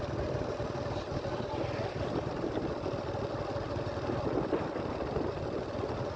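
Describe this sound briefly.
A small vehicle's engine running steadily while travelling along a road, over an even rushing noise.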